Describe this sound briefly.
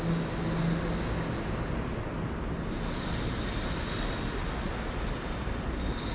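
City street traffic: a steady rumble of engines and tyres.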